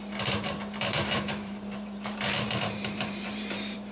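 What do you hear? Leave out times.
Gray fox hide being pulled down off the carcass by hand: irregular rustling, scraping and clicking.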